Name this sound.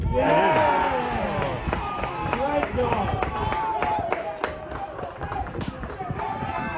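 football crowd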